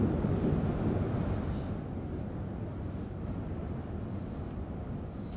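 Deep rumble of thunder, loudest at the start and slowly dying away.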